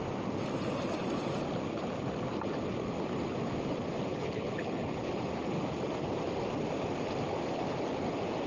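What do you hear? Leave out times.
A fast mountain torrent rushing steadily over rocks and riffles, with a few faint ticks now and then.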